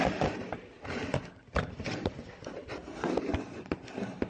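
Handling noise from the camera being moved and set back in place: a run of sharp knocks and clicks over rustling and scraping.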